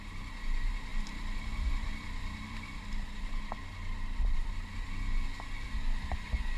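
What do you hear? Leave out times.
Triumph Tiger 800's three-cylinder engine running at low speed on a ride over cobblestones.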